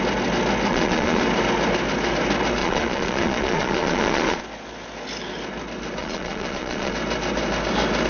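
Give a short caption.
Delta 8-inch benchtop drill press running steadily while a small drill bit spots hole centres in a thin aluminum plate.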